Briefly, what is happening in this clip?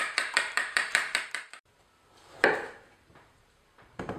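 Eggs cracked against a ceramic plate, with sharp knocks and taps.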